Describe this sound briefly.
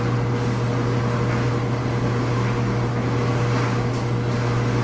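Steady low room hum with a thin constant tone above it, even throughout.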